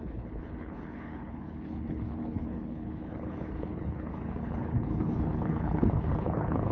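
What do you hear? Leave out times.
Eurocopter EC145 twin-turbine helicopter circling overhead: a steady beat of the main rotor under a turbine whine.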